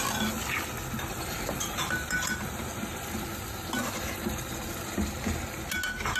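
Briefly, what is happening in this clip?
Chicken pieces frying and sizzling in a metal pan, stirred with a slotted metal spatula that scrapes and clicks against the pan.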